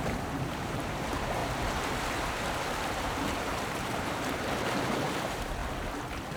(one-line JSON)
{"title": "風櫃洞, Magong City - On the rocky coast", "date": "2014-10-23 14:41:00", "description": "Waves and tides, On the rocky coast\nZoom H6 + Rode NT4", "latitude": "23.54", "longitude": "119.54", "altitude": "4", "timezone": "Asia/Taipei"}